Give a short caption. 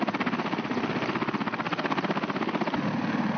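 Military helicopters' rotors and turbine engines running, in several shots cut together.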